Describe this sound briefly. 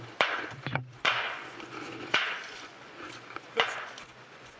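Footsteps and gear brushing through dry brush and undergrowth, coming in irregular rustling bursts, with a few sharp cracks among them.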